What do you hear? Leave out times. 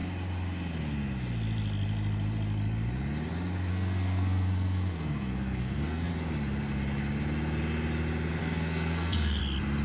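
Turbocharged Farmtrac tractor's diesel engine working under load while pulling a disc harrow, its pitch rising and falling again and again as the revs swing.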